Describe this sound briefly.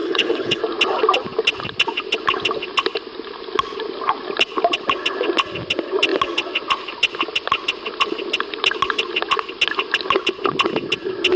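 Underwater sound on a coral reef: an irregular crackle of many sharp clicks over a shifting, low water noise.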